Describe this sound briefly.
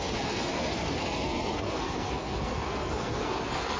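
Sea waves breaking and churning into white foam, a steady rushing wash, with wind on the microphone.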